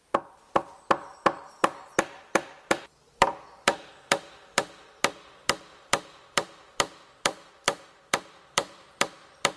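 Hammer blows on a log rafter-to-post joint of a timber shelter frame, driving a fixing home. The strikes are steady, about two a second, with a brief pause about three seconds in, and each one rings briefly.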